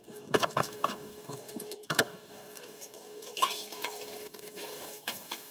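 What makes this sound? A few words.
cutting board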